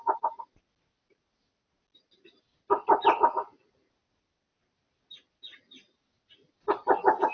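Least bittern calling: three short series of about five quick, low, cooing notes each, spaced a few seconds apart.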